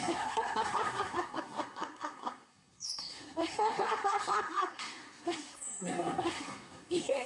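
A person laughing hard in two long bouts of quick, pulsing ha-ha bursts, with a short break about two and a half seconds in.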